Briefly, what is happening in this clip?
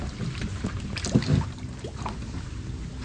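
Shallow muddy water sloshing and splashing irregularly around a person's legs as they wade.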